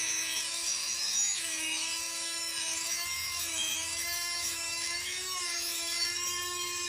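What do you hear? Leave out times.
Dremel rotary tool with a cutoff wheel cutting through a metal rod of a wire plant stand.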